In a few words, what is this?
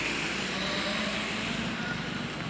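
rain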